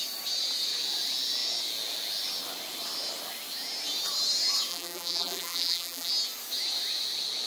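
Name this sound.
insects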